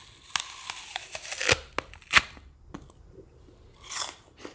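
Biting into a large, cold Honeycrisp apple: the crisp flesh crackles and tears, then snaps off with two sharp cracks. About four seconds in comes another crunchy bite or chew.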